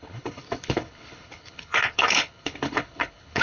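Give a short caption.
Tweezers and fingers working fine wire into a plastic model railcar floor: small clicks and scrapes.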